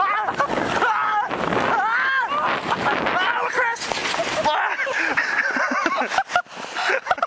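Two riders on a small plastic sled yelling and laughing as it slides down a snowy slope, over a steady rush of sled and snow noise. Then comes the crash and scramble in the snow, choppy rustling with sharp knocks and crunches near the end.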